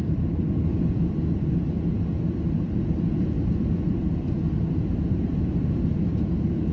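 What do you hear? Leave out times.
Cabin noise of a Boeing 737-800 climbing after take-off: the steady low drone of its CFM56-7B turbofan engines and rushing air, heard inside the cabin from a seat over the wing.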